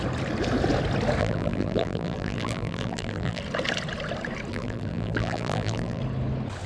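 Shallow lake water splashing and lapping around rocks as hands move about in it, with small scattered splashes and clicks. A low steady hum sits beneath and stops near the end.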